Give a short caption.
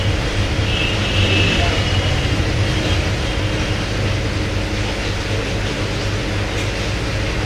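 Steady low hum and hiss of background noise.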